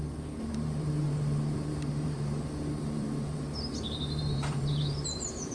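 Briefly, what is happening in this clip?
Southern Class 455 electric multiple unit pulling out of the platform, its traction equipment humming and the running noise growing louder as it gathers speed.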